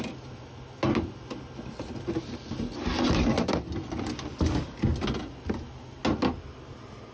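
Handling noise: scattered sharp knocks and a brief scraping rustle as the plastic VCR and the camera are moved about, over a faint steady hum.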